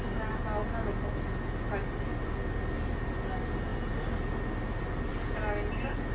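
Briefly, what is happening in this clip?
Cabin noise inside a 2002 New Flyer D40LF diesel city bus: a steady low drone from the running bus, with a thin steady high whine over it.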